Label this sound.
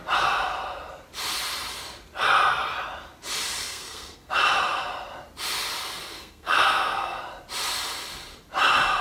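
breathing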